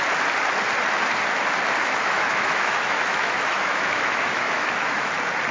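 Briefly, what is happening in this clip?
Applause from a large seated assembly: many people clapping at once in a dense, steady patter.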